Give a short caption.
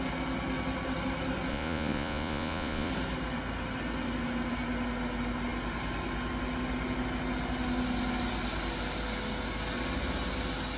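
Heavy dump truck diesel engines running steadily while the tipper beds are raised to unload dirt.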